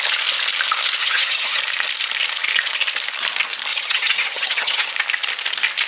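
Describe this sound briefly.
A giant jianbing pancake frying in hot oil on a large iron griddle.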